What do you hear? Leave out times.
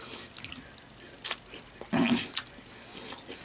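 Close mouth sounds of a person chewing meatballs: soft wet chewing with small clicks throughout, and a few louder smacks.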